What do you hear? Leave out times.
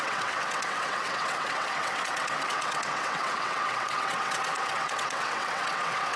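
HO-scale model tank cars rolling past on the track, their wheels clicking irregularly over rail joints, over a steady rolling noise with a constant high hum.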